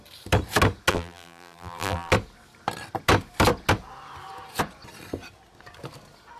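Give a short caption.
Cleaver chopping vegetables on a thick round wooden chopping block.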